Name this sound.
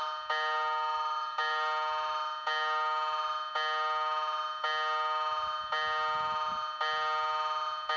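crossing bell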